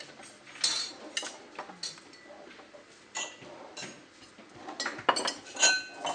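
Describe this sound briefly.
Metal serving tongs and cutlery clinking against ceramic plates and bowls: a scatter of irregular clinks and taps, some with a brief ringing tone.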